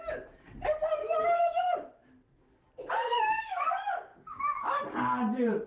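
Wordless, high-pitched playful voice sounds, drawn-out calls that glide up and down, with a short pause in the middle. A lower voice follows near the end.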